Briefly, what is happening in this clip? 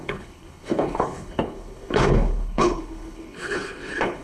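Metal clinks and knocks of a motorcycle rear wheel, brake drum and axle being worked into the swingarm by hand.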